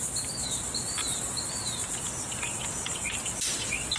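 Steady, high-pitched chorus of insects, with a bird repeating a short falling note about every half second for the first two seconds, and a few sharp clicks near the end.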